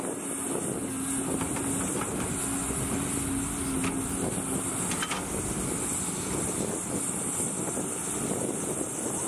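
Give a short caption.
Diesel engine of a loaded 12-wheel dump truck running as it manoeuvres slowly, a steady drone with a hum that fades in and out.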